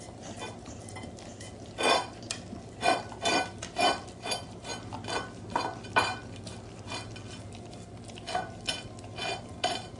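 A dog licking an empty ceramic plate on a tile floor, pushing it around so the plate knocks and clinks against the tiles in a string of short, ringing knocks. The knocks come thickly from about one and a half seconds in, pause, then return a few times near the end.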